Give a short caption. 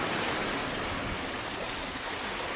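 Small waves washing against jetty rocks.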